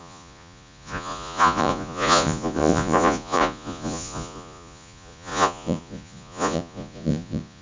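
Clicks and clatter of electrical cords and connectors being handled on a workbench, loudest about two seconds in, followed by a run of softer, duller knocks over the last few seconds.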